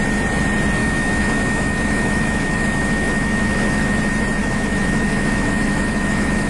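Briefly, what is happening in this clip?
Steady drone of an aircraft's engines heard from inside the cabin, a constant high whine over a low hum.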